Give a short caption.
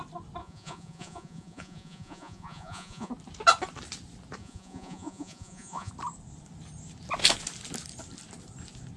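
Hens clucking softly in short, repeated calls while scratching and pecking in dry dirt, with many small clicks and a few louder sharp knocks.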